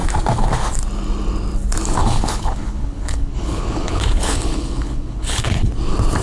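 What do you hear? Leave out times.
Handling noise of cables and plastic adapters being picked up, turned over and set down on a table: scattered rustling, scraping and light clicks.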